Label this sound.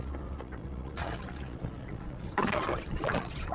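paint scraping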